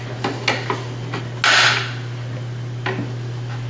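Flat-blade screwdriver prying at small plastic access covers on a car's rear trim: a few light ticks, then a sharp plastic snap about two seconds in as a cover pops open, and another small click near the end. A steady low hum runs underneath.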